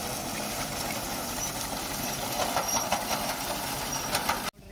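Massey Ferguson tractor's diesel engine running steadily while its front-mounted reaper cuts standing wheat, with scattered light clicking from the machine. The sound cuts off abruptly near the end.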